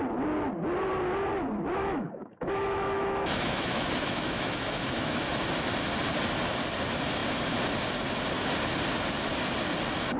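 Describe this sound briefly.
Streamline RC Thrasher jet boat's electric motor whining as it runs through the water, its pitch rising and falling with the throttle.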